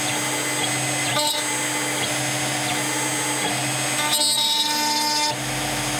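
6090 CNC router spindle running with an end-mill bit cutting wood, machining out the inside corner of a frame recess: a steady whine over the noise of the cut, which changes for about a second around the middle.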